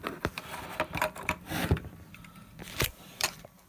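Handling noise from a metal lens mount adapter being picked up and moved over paper packaging: a run of sharp clicks and light knocks at irregular intervals, with some rustling between.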